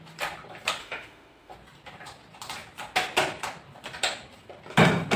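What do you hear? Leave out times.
Clatter of a dishwasher's wire rack and plastic cutlery basket being handled while it is loaded.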